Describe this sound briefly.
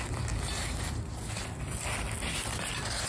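Crisp fried dough puffs tipped from a metal slotted spoon onto a ceramic plate.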